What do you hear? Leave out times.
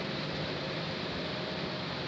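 Steady rush of the Kunhar River's fast, turbulent water.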